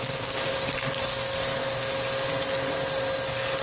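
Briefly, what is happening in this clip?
Bissell AeroSwift vacuum cleaner running with a steady whine, crackling and clicking over and over as it sucks up crunchy debris.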